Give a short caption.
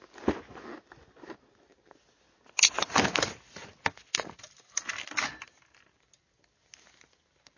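Rustling and crinkling handling noise in irregular bursts, from the phone being moved about against hands and clothing.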